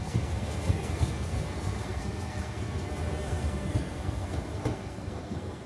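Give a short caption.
A Z2N double-deck electric multiple unit passes close by. Its wheels rumble steadily on the rails, with rapid clicking over the rail joints.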